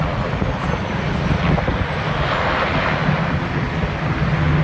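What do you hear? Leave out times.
Bell 206 helicopter heard at a distance, its two-blade main rotor chopping steadily along with the turbine's hum.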